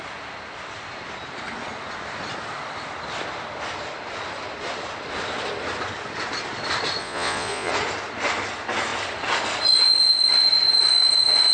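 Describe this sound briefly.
Double-stack intermodal freight cars rolling past on the near track, wheels rumbling and clacking over the rail joints.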